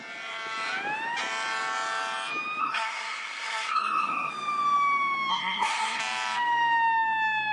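Fire truck responding with its siren and air horns: the siren rises in pitch about a second in, then falls slowly as it winds down, while the air horns blast three times over it. A low truck engine rumble sits beneath from about halfway through.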